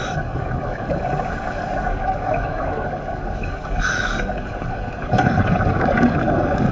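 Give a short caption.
Scuba regulator breathing heard underwater.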